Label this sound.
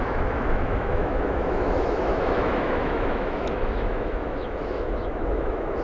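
jet aircraft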